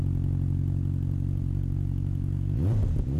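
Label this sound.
motorcycle exhaust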